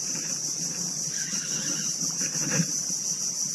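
A steady, high-pitched insect chorus drones on without a break, with a soft knock nearly two and a half seconds in.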